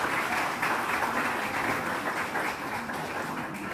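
Audience applauding: a dense patter of many hands clapping that slowly fades.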